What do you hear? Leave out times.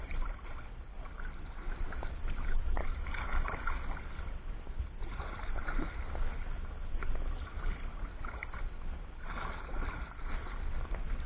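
Wooden Greenland paddle strokes in the water beside a sea kayak.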